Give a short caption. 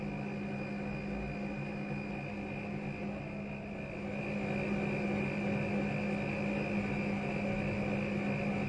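Stand mixer running at high speed (setting 9), its wire whisk beating eggs and sugar into a thick, pale foam in a stainless steel bowl.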